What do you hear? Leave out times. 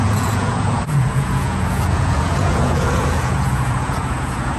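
2019 Yamaha YZ250X's single-cylinder two-stroke engine idling after a cold start, its idle wandering up and down rather than holding steady.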